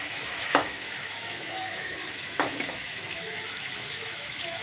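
Meat sizzling as it is dry-fried with spices in a steaming pan, the last stage of a kosha, stirred with a spatula. Two sharp knocks of the spatula against the pan, about a second in and again near the middle.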